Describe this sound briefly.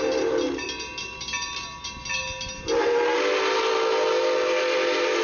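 A train running past, its tones slowly falling in pitch.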